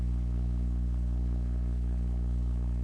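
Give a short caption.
A steady low hum made of several even tones, with no change in pitch or level.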